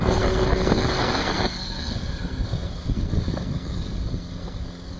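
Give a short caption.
RC model plane's propeller engine running hard and close as the plane is launched.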